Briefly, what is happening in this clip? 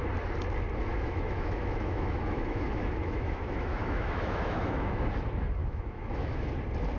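Steady, loud wind noise buffeting the microphone of a road bike's action camera, mixed with the rumble of the tyres rolling on rough tarmac.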